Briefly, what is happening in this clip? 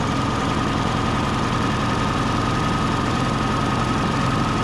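Yamaha EF4500iSE inverter generator's single-cylinder engine started on its electric starter and running steadily.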